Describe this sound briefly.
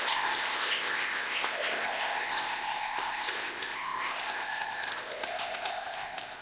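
Audience applauding and cheering. It breaks out suddenly after a brief hush.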